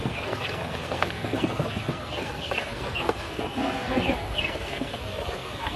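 A group of ducklings peeping: many short, high chirps that fall in pitch, overlapping one another, with soft tapping and splashing as they peck and dabble in a shallow plastic basin of water.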